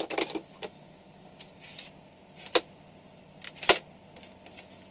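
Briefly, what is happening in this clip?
Kraft paper rustling and light knocks and clicks as a wooden shelf rail is handled and painted with a small paint roller.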